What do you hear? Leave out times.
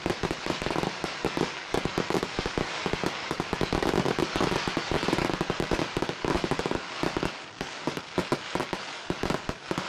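Fireworks crackling: a dense, unbroken run of small sharp pops with louder cracks among them.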